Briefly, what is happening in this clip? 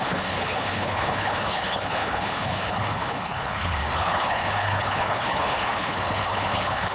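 Small Komatsu crawler dozer's diesel engine running steadily as it pushes a pile of dirt, with the clatter of its steel tracks.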